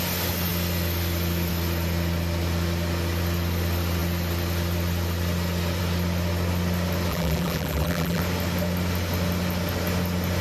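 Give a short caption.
Large Hata Iron Works vertical band saw running, its blade sawing lengthwise through a big timber slab.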